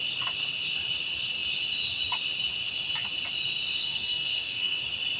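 Night chorus of crickets and other insects: steady high-pitched trilling in several layers, one of them pulsing at an even pace of about four beats a second. A few faint knocks are heard here and there.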